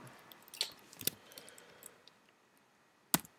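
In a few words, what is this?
voice, keyboard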